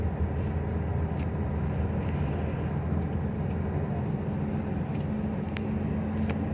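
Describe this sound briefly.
Steady low drone of a bus's engine and tyres on the road, heard from inside the passenger cabin.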